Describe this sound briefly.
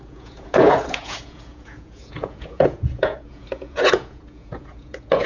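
Foil trading-card pack wrappers crinkling and tearing, with short clicks and taps as packs and cards are handled on a table, in scattered bursts.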